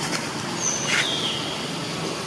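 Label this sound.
animal call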